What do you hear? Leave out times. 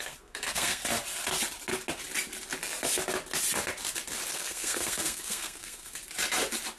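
Clear protective plastic film being peeled off a stainless-steel fridge door, crackling and tearing in irregular spurts as it pulls away from the metal, with several louder rips.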